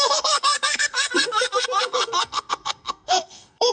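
A baby laughing: a quick string of high-pitched giggles that breaks off briefly and starts again near the end.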